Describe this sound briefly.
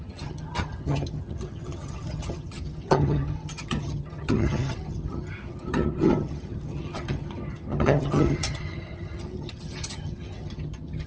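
Scattered clicks, taps and scraping of a gloved hand working at overhead heating-pipe fittings, loosening an old automatic air vent, over a low steady hum.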